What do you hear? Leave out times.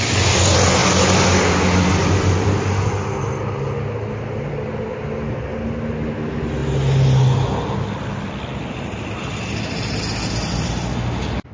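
Diesel coach bus engine running as the bus moves off.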